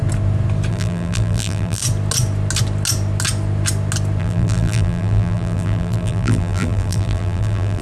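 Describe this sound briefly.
Scattered sharp clicks and taps of metal tools picking and scraping broken glass off a phone's frame, over a steady low hum.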